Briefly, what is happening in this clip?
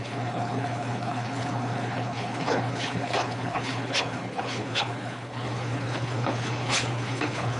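Irregular sharp clicks of a chef's knife on a plastic cutting board as sliced beef is cut and handled, over a steady low hum of kitchen equipment.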